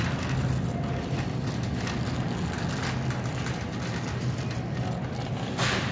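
Metal shopping cart rolling across a hard store floor: a steady low rumble from the wheels with a couple of brief rattles, one just after the start and one near the end.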